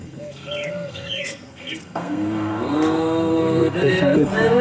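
Small birds chirping outdoors. About halfway through the sound cuts suddenly to a louder man's voice holding long notes.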